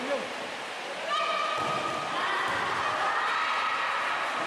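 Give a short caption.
Indoor volleyball rally: the ball being struck and hitting the hard court with sharp slaps and thuds at irregular moments, over constant shouting and calling from players and spectators in a reverberant hall.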